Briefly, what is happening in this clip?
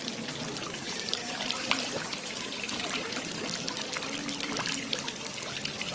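Water from a small fountain's jets falling and splashing into its basin: a steady trickle and patter of droplets.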